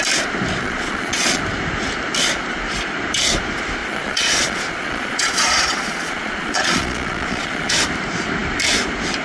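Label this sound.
scraping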